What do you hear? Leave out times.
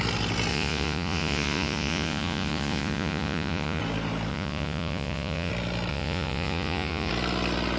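Two Farmtrac tractors, a 6055 and a 60, with their diesel engines running hard under load while pulling 11-tine cultivators through the soil.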